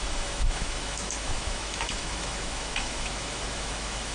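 A few scattered clicks of computer keys as a block of code is selected for copying, over a steady low room hum. A dull low thump about half a second in.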